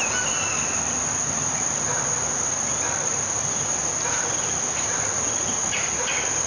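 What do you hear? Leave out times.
Chorus of insects, crickets or similar, making a steady high-pitched drone without a break, with a few faint chirps.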